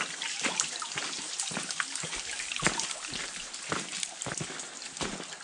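Trickling, running water with a steady hiss, broken by irregular sharp taps and clicks about once or twice a second.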